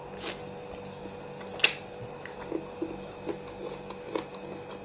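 A few sparse soft clicks and taps over a faint steady hum, the sharpest about one and a half seconds in.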